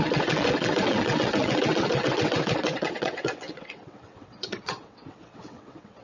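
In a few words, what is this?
sewing machine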